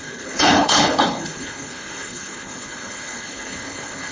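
A knife knocking against a wooden chopping board while butter is cut into pieces: one soft knock, then two sharp knocks about a third of a second apart with a short ring after them.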